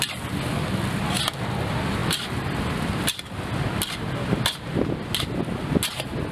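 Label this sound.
wok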